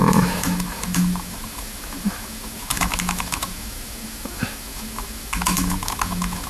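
Typing on a computer keyboard: a few short runs of key clicks with pauses between them.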